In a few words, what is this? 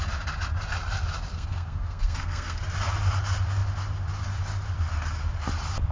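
aluminium foil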